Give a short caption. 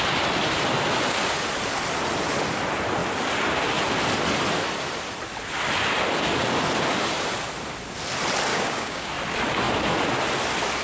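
Small Baltic Sea waves breaking and washing up a sand beach.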